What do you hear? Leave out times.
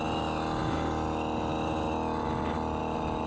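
Pole hedge trimmer running steadily at constant speed as its blades work along the top of a hedge.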